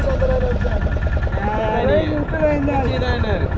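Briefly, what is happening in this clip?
A fishing boat's engine idling in a steady low rumble, with men's voices talking loudly over it.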